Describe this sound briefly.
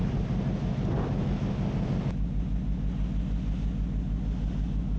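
Wind on the microphone over the low hum of a ship's engines on deck.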